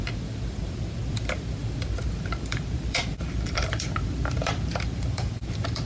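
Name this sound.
label printer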